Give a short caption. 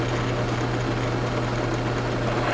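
Round-column drilling machine running steadily, with a constant low hum, as a twist drill bores into a square aluminium block and throws off chips.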